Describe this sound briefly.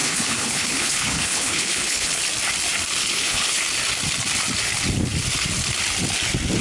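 Water spraying hard from a hose and splashing over a person, a steady hiss of spray.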